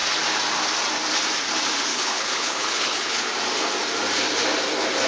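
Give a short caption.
Belt-driven wood sawdust machine running under load, grinding wood into sawdust: a loud, dense rattling din over a steady machine hum.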